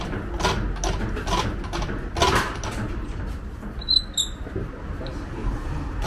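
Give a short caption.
A heavy Heidelberg OHT platen press is being nudged along on a wooden pallet on caster dollies.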